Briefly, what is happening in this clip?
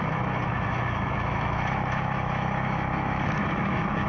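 Racing kart engine running steadily at an even pace under caution, heard close up from onboard the kart.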